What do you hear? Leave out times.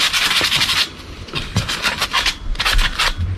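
Hand sanding of a Citroen 2CV seat's tubular steel frame with a sanding block: quick back-and-forth scratching strokes in short runs with pauses, rubbing off flaking rust.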